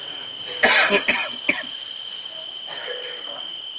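A man coughs once, sharply, close to the microphone about a second in, followed by a little throat clearing.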